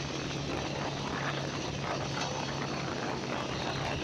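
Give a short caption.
ATV (quad bike) engine running at a steady pitch while riding along a dirt track, with a steady hiss of wind and tyre noise over it.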